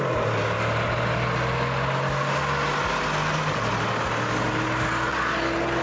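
A high-powered car's engine under full-throttle acceleration, heard from inside the cabin over loud wind and tyre roar. Its pitch climbs slowly, then drops back about three and a half seconds in, as at an upshift, and climbs again.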